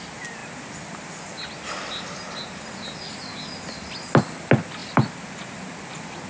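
Three sharp knocks on a bus door, about half a second apart, over faint forest ambience with birds chirping.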